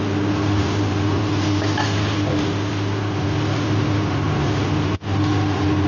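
Steady machine hum with a hiss running under the cooking, with a light clink of the metal spatula against the wok or plate about one and a half seconds in. The sound drops out for an instant near the end.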